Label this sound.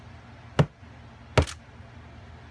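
hand slap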